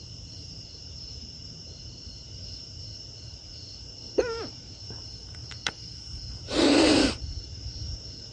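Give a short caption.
Night insects, crickets, chirring steadily in a high, even drone.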